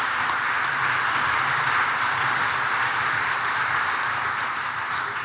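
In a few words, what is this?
applause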